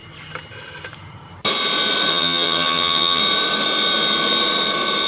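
Jet airliner's engines whining steadily as it taxis: several high, steady tones over a rushing noise. It cuts in suddenly about one and a half seconds in, after a quiet stretch with a few faint clicks.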